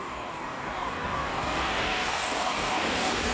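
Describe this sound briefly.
LNER Azuma high-speed train running through the station without stopping.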